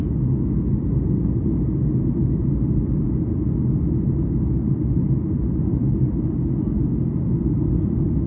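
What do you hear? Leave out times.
Steady low rumble of a jet airliner's engines and airflow heard inside the passenger cabin during the climb after takeoff, with a faint constant hum under it.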